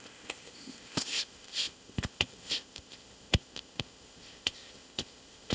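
Stylus tapping and sliding on a tablet's glass screen during handwriting: about a dozen sharp clicks at irregular intervals, with a few soft scratchy strokes between them.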